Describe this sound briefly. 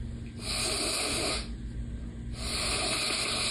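A person blowing their nose hard into a tissue.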